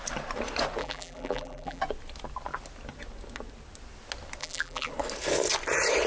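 Close-miked ASMR mouth sounds of someone chewing fresh fruit, with many small wet clicks and smacks. About five seconds in comes a louder, juicy bite into a piece of kiwi, lasting under a second.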